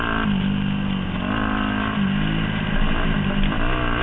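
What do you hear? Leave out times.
2002 Yamaha YZ250F's four-stroke single-cylinder engine running under load on the trail, its pitch rising and falling repeatedly with the throttle.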